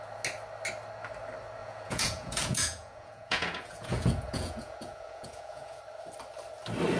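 Plastic clicks and clacks as the snap-in tabs of a DVD recorder/VCR's front panel are pried loose and the panel is handled. A few light clicks come first, then a quick cluster of sharper clacks about two seconds in and a few more knocks, then a brief scrape near the end.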